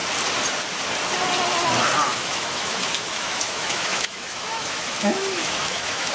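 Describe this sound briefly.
Rainstorm: rain pouring steadily onto a concrete patio and driveway, a dense, even hiss of splashing drops.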